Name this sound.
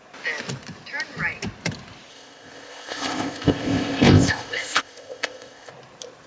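handling noise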